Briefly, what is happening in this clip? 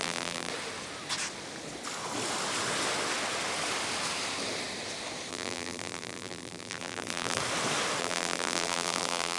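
Small Gulf of Mexico waves washing up on a sandy beach.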